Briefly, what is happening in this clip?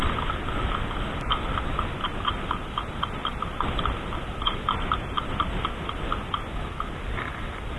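Metal spoon stirring thick mayonnaise-based tartar sauce in a plastic bowl: faint wet squishing.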